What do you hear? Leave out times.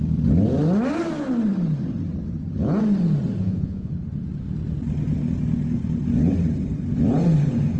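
Kawasaki Z900's inline-four engine through an Akrapovic shorty slip-on exhaust, revved while standing: about a dozen throttle blips that rise and fall back to a steady idle.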